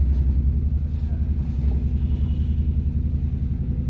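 Steady low rumble with a fluttering texture.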